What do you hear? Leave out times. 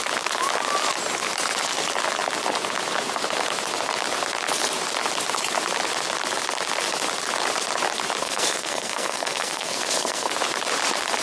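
Steady rain falling on forest foliage, with many separate drops ticking close by.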